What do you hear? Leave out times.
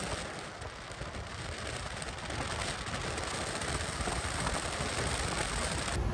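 1969 Oldsmobile 442 convertible driving along a road. Its V8 drones steadily as heard from the cabin.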